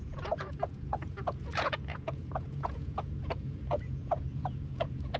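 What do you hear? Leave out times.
A flock of chickens clucking while they peck maggots off bare soil.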